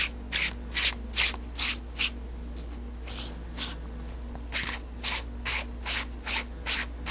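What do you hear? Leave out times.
A Fujinon 2x doubler is being screwed by hand onto one tube of a pair of binoculars.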